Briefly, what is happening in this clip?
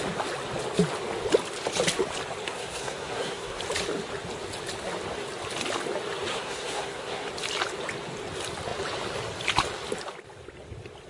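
Choppy sea water sloshing and splashing around rocks and a sea kayak, with many small sharp splashes.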